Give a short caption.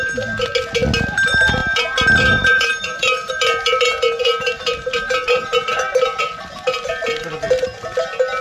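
Many neck bells on a passing flock of sheep and goats, clanking and jingling irregularly and overlapping one another.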